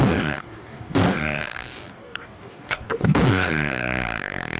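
Men shouting in loud bursts, the last cry drawn out for over a second, with a couple of short clicks between the shouts.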